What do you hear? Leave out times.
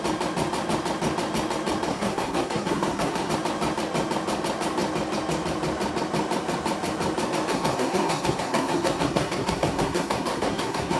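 CNY E960 computerized embroidery machine stitching out a design, its needle running in a rapid, steady rhythm.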